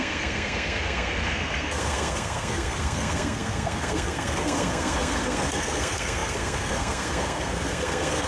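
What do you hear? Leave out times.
Running water of a stream, a steady rushing whose level and tone jump abruptly a few times.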